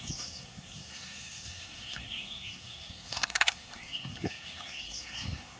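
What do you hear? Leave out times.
Small birds chirping in the background.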